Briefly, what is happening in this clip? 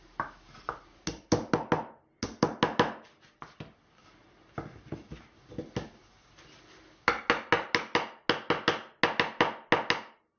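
Wooden mallet tapping plywood pieces together over wooden dowels: several quick runs of sharp wooden knocks.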